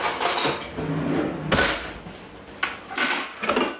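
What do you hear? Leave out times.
Kitchen handling noises.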